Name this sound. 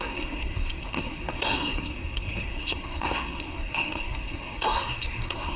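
tennis ball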